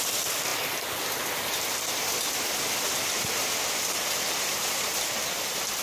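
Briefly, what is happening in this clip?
Steady rain falling, with many small drop ticks.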